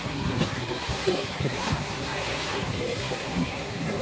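Pool water sloshing and lapping as a child wades and moves her arms through it, with faint voices in the background.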